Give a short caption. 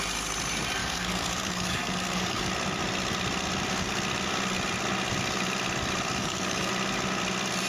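Ferguson TED20 tractor engine running steadily to drive a circular saw bench at about 1300 rpm, while logs are fed through it in several cuts one after another; the sound shifts a little as each cut goes in and finishes.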